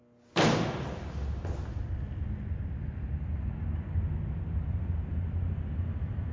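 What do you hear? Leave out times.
A faint steady hum.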